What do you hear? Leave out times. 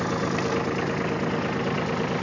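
Kubota B2601 compact tractor's three-cylinder diesel engine running steadily at low RPM.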